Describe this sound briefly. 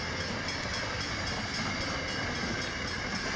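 A diesel-hauled container freight train passes a level crossing.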